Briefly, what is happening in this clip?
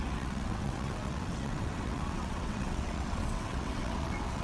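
Buses' engines running close by as a single-decker bus pulls away, with a steady low rumble. Later a rising engine note as a bus accelerates past.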